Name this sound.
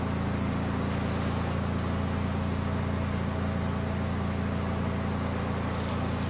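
car engine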